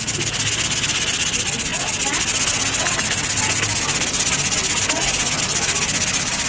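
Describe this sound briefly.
Sandpaper rubbed back and forth by hand over a steel axe blade, polishing the rusty surface.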